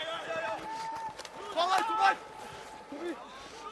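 Men's voices shouting and calling out on a rugby field, quieter than the commentary: short calls, one held briefly about a second in and a cluster of shouts around two seconds in.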